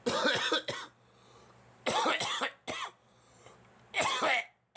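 A person coughing hard in fits: two quick coughs, then three, then a single one, and a last drawn-out cough with voice in it, like a groan. It is a dry, unproductive cough with nothing coming up, which the cougher puts down to a sinus infection.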